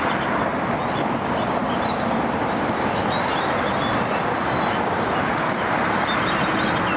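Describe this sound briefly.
Steady rumble of an Airbus A330-300's General Electric CF6 jet engines at low thrust as the airliner taxis and turns onto the runway.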